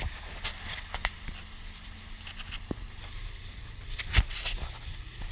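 Motorboat engine running steadily at speed, under the rush of water and spray along the hull and wind on the microphone. A few sharp knocks break through, the loudest about four seconds in.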